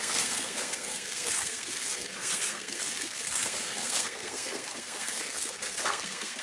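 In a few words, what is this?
water spray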